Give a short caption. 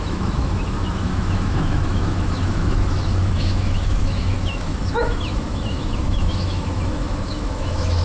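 A flock of barn swallows twittering in flight: many short, high chirps scattered throughout, over a low steady hum.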